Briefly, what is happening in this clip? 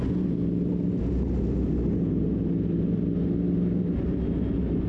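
Several sport motorcycle engines running at low revs while the bikes roll slowly together, their pitches holding mostly steady with small rises and dips.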